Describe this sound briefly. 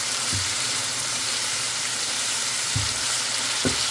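Onion and spice masala sizzling steadily in a nonstick frying pan on medium heat while it is stirred with a silicone spatula, a little water added so the spices don't burn.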